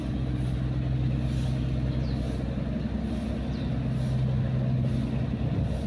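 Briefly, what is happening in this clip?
A steady low mechanical hum, like a running motor or engine, with a faint regular high pulsing throughout.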